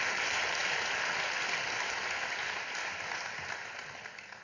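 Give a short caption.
Audience applauding.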